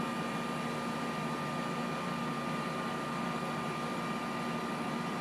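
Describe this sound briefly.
Aerial ladder truck's engine and hydraulics running steadily as the aerial ladder is lowered and retracted: an even drone with a constant whine.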